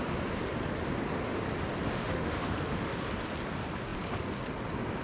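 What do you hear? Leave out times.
Ocean surf washing and breaking over a rock ledge, a steady rush of water, with wind buffeting the microphone.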